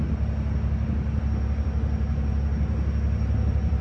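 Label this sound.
ferry engine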